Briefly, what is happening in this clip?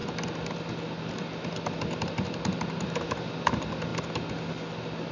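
Typing on a laptop keyboard.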